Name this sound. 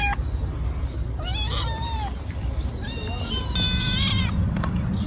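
cat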